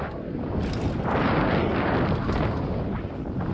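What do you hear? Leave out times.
Wind buffeting a mountain biker's action-camera microphone at speed, mixed with the rumble of tyres rolling over hard-packed dirt trail.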